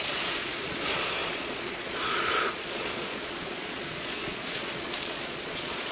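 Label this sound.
insects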